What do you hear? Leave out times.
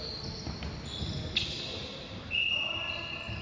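Basketball bouncing on a hardwood gym floor during play, with short high sneaker squeaks and voices echoing in the large hall.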